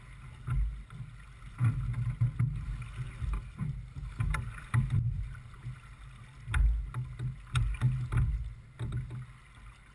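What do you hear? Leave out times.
J/24 keelboat sailing through chop: water rushing along the hull and uneven low rumbling gusts of wind on the microphone, with a few sharp knocks.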